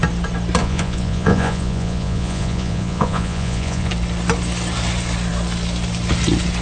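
Salmon croquettes sizzling as they fry in oil in a pan, with a slotted metal spatula clicking and scraping against the pan several times as they are turned over.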